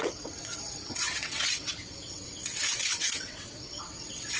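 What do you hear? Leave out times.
Dry corn husks rustling and crackling in irregular bursts as dried corn ears are handled and their husks pulled back and bunched for tying.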